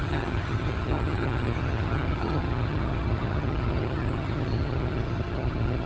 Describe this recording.
A train driving out of the tunnel another one entering it. Projekt - Klangpromenade Essen - topographic field recordings and social ambiences